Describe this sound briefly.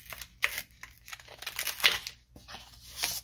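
Magic: The Gathering booster pack being torn open: its foil wrapper crinkling and tearing.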